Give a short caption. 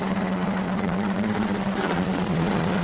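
Quadcopter's four Multistar 2212 920kv brushless motors spinning 10x4.5 props, heard through the onboard camera as a loud steady hum.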